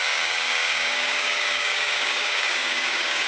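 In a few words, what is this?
power tool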